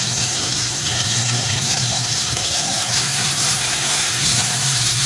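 Minced garlic sizzling steadily in hot mustard oil in a steel kadai, stirred with a wooden spatula: the garlic being fried briefly to take off its rawness before the tomatoes and spices go in.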